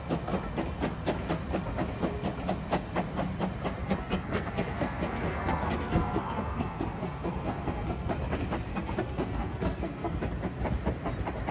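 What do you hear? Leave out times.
LMS Ivatt Class 2 2-6-0 steam locomotive 46521 working a passenger train away, its exhaust beats quickening and fading as it pulls off. The rumble and clickety-clack of its coaches rolling past follow.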